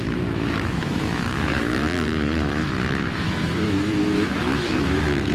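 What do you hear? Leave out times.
Honda four-stroke motocross bike engine racing on a dirt track, revving hard and shifting so that its pitch rises and falls again and again. Another bike's engine is heard alongside it.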